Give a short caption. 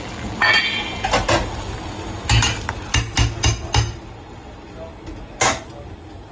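Water splashing in a stainless steel sink as rice is rinsed and drained from a bowl. Later, water is poured from a glass jug into a stainless steel saucepan.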